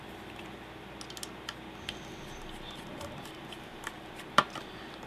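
Scattered small clicks and taps of a laptop hard drive, its drive tray and small screws being handled, with one sharper click about four and a half seconds in.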